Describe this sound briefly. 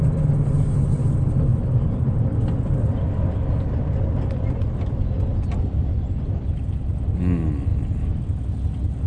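Pickup truck engine and road noise while driving, a steady low running drone.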